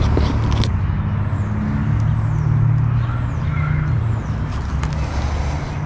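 A steady low motor hum runs throughout, with a single sharp click about half a second in and a few faint, high falling chirps.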